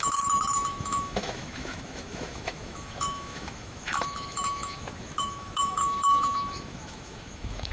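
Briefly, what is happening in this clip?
Livestock bells clinking faintly and irregularly.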